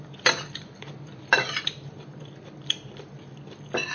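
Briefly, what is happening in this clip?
Metal spoon and fork clinking and scraping against a ceramic bowl of spicy instant noodles, with close-up chewing.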